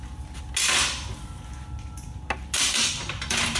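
Pliers clattering against metal clamps and brackets in an engine bay: two short, sharp rattling bursts about two seconds apart, with a lighter click near the end.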